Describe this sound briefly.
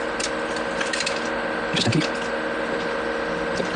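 Sparse small clicks and taps of through-hole resistors and their wire leads being handled on a desk, about a dozen in all and irregularly spaced, over a faint steady electrical hum.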